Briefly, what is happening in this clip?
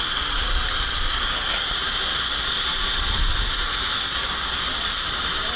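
Steady hiss from dental equipment, with a faint high whine.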